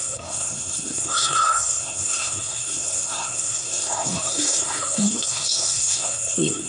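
Hot oil sizzling steadily around spinach pakoras deep-frying in a wok, with one light click about five and a half seconds in.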